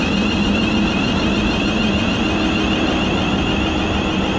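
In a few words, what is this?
electric train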